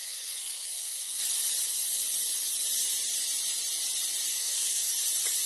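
Steady high-pitched hiss of forest background noise, getting louder about one and a half seconds in, with no bird calls.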